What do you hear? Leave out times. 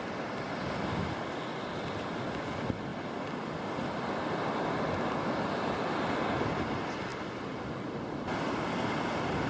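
Small surf breaking and washing up a sandy beach, a steady rushing that swells and eases, with wind on the microphone.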